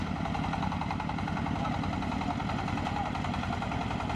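Engine of the machine hauling a large rice threshing machine uphill, running steadily under load with rapid, even firing pulses.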